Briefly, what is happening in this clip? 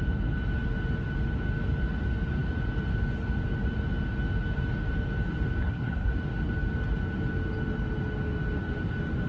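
Jet airliner's underwing turbofan engines and airflow heard from inside the cabin during final approach: a steady roar with a steady whine.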